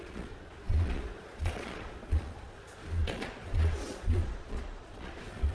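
Bare feet stepping on a wooden floor: several soft, low thumps at uneven intervals.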